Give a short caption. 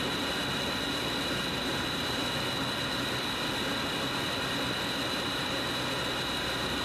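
Steady cockpit noise of a Zenith CH 650 light aircraft on final approach: its UL Power engine and the airflow come through as an even hiss with a thin high whine.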